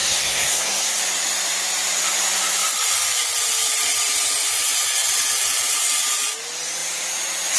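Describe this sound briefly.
Angle grinder with a cut-off wheel cutting through a rusted steel exhaust pipe to free an old muffler, with a loud gritty grinding hiss. The motor's whine keeps dipping and rising in pitch as the wheel is pressed into the metal and eased off.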